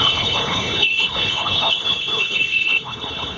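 Motorcycles running together in a slow, packed procession, with horns sounding in long, steady high tones over the voices of a crowd.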